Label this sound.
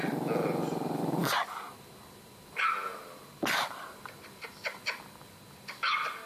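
dog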